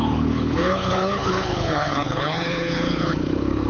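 Motorcycle engine running hard while being ridden over a grass track, its pitch steady at first and then rising and falling repeatedly as the throttle is worked on and off.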